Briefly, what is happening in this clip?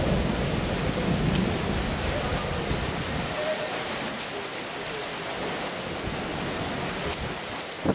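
Heavy rain falling steadily.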